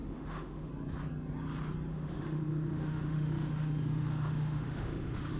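A motor vehicle's engine running with a steady low hum, growing louder about one and a half to two and a half seconds in.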